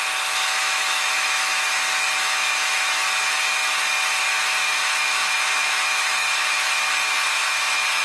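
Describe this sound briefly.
Arc welding on steel: a steady hissing crackle of the arc over an engine-driven welder running, its engine tone stepping to a new pitch a few times.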